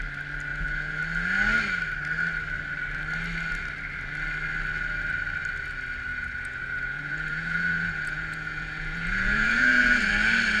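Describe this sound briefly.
Snowmobile engine running hard through deep powder, revving up and easing off again and again.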